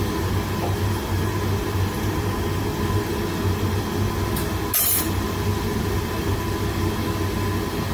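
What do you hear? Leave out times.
Steady rumble and low hum of a commercial kitchen's gas range and exhaust hood running.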